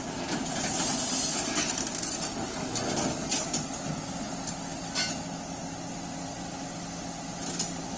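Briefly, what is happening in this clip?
Komatsu hydraulic excavator's diesel engine running steadily while its steel crawler tracks clank and knock over and off the flatbed truck deck, with repeated sharp metal impacts through most of the stretch.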